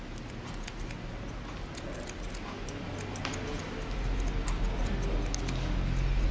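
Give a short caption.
Steel barber's scissors snipping short hair over a comb, a quick run of light metallic clicks of the blades closing.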